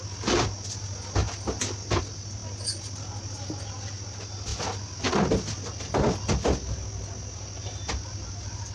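Scattered light knocks and clicks, with a cluster of louder ones about five to seven seconds in, over a steady low electrical hum.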